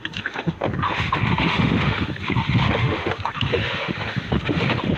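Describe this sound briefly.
Seawater sloshing and splashing around people wading waist-deep, with gusts of wind on the microphone.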